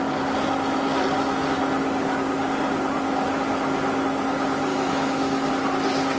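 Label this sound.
machine hum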